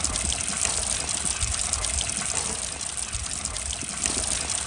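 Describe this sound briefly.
Steady trickling of running water, with a low rumble underneath.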